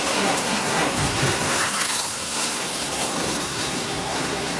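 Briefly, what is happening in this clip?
Single rotating brush of a Bitimec wash machine scrubbing the side of a camper under water spray: a steady hiss of spraying and splashing water.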